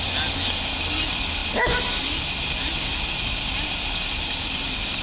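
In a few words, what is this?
dog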